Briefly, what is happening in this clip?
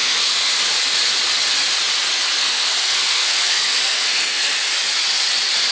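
Vapor abrasive blaster spraying crushed recycled glass and water from a hose nozzle, stripping old paint, stain and lacquer from wood: a steady, loud hiss.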